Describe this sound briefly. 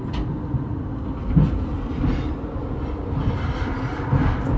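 Indian Railways passenger coach running along the track: a steady wheel rumble with irregular knocks as the wheels pass over rail joints, heard from on board the train.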